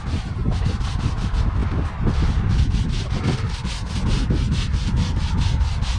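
Paint roller rolling wet paint across a rough concrete wall: a steady rasping rub, pulsing about five times a second, with a low rumble underneath.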